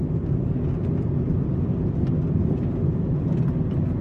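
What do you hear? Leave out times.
Steady road and engine noise inside the cab of a Nissan NV200 van driving along a paved road.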